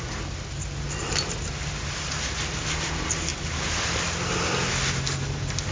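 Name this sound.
makeup brush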